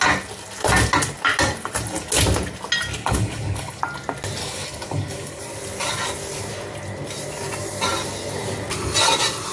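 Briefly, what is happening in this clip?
Wooden spoon stirring chicken pieces in tomato sauce in a nonstick pot, with irregular scrapes and knocks against the pot.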